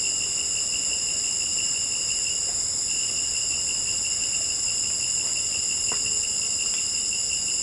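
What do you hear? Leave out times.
Insect chorus: several steady, high-pitched shrill tones layered together.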